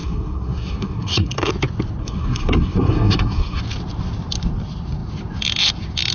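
Ratchet wrench with an extension tightening the 10 mm nut on a car battery's negative terminal clamp: scattered metal clicks and scrapes, then a quick run of ratchet clicking about five and a half seconds in.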